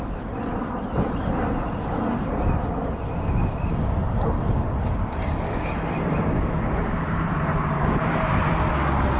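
Steady traffic noise from vehicles crossing the bridge, with wind on the microphone; a deeper engine rumble builds from about five and a half seconds in.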